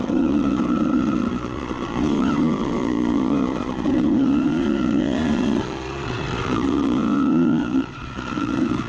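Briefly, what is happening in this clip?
Honda CR250R's two-stroke single-cylinder engine running under load as the dirt bike is ridden, its revs rising and falling over and over with the throttle.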